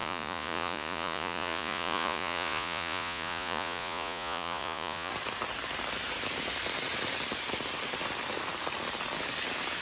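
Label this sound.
rain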